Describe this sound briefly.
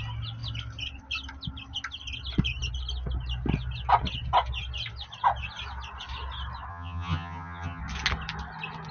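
Young layer chicks peeping steadily while they feed.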